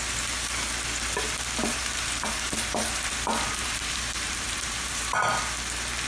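Potatoes frying in butter in a pan, a steady sizzle, while a wooden spatula scrapes and taps soaked sabudana (tapioca pearls) out of a steel bowl into the pan: a run of light taps, then a louder clatter with a brief metallic ring about five seconds in.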